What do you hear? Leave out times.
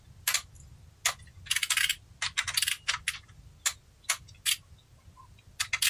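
Ratchet wrench clicking in short, irregular runs with pauses, as engine bolts are tightened in stages.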